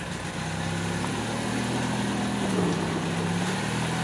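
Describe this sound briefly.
Argo eight-wheeled ATV's engine running as it drives over gravel, its pitch rising and falling with the throttle.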